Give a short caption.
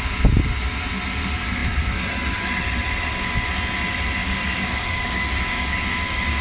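Chinese 5 kW diesel air heater (Webasto-type) running steadily at full power: a continuous blower and combustion rumble with a thin steady whine.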